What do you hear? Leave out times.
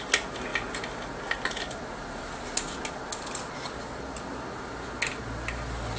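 Light, irregular clicks and taps of a small screwdriver and tiny screws against the metal chassis of a camcorder as its screws are undone.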